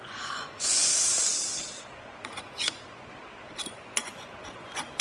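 Handling noise as an eyepiece is fitted into a compound microscope's chrome eyepiece tube. A brief hissing rustle comes about a second in, then a scatter of small sharp clicks and taps.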